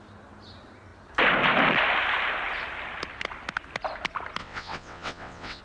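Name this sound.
splash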